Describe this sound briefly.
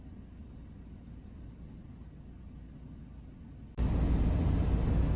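Mercedes-Benz Actros truck driving, its engine and road noise heard from inside the cab as a steady low rumble.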